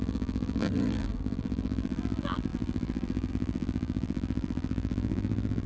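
Quad (ATV) engine idling in steady rapid pulses, with a short louder burst about a second in. The exhaust is loud enough that the rider finds it makes too much noise.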